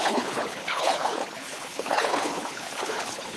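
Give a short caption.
Swimming-pool water splashing.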